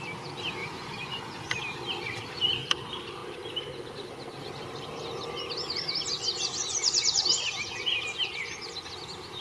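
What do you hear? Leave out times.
Wild songbirds chirping and singing in the open.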